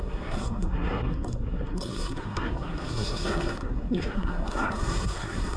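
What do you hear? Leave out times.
Fishing reel clicking rapidly and unevenly while a hooked tuna pulls on the line, over a steady low rumble.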